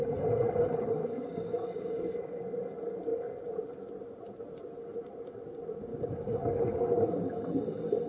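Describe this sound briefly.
Scuba diver breathing through a regulator underwater, heard from the camera.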